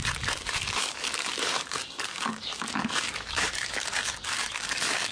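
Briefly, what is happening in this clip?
Plastic ice cream lolly wrappers crinkling and crackling as they are handled and peeled open by hand, a dense irregular run of crackles throughout.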